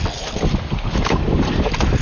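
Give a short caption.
Wind buffeting the microphone, with cloth rubbing and brushing over it, and scattered knocks and bumps against the boat.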